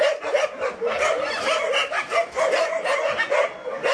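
Several shelter dogs barking and yipping at once in a dense, unbroken chorus.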